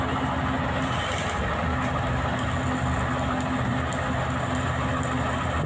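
An engine idling steadily, a low even hum over street noise.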